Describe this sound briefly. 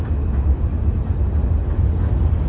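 New York City subway train rumbling in, growing steadily louder as it nears.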